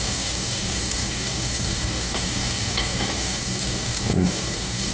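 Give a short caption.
Batter sizzling faintly and steadily on a hot, oiled 1901 Griswold cast-iron waffle iron over a gas flame.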